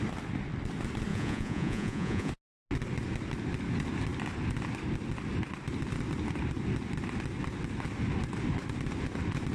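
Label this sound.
fireworks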